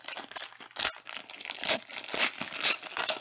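Foil wrapper of a Gold Standard soccer card pack crinkling in the hands and being torn open, with several sharp, loud crackles from about halfway through to near the end.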